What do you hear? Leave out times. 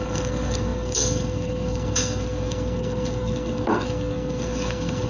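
Wooden spoon spreading a cooked chicken, onion and red pepper mixture in a glass casserole dish: faint soft scrapes and light taps.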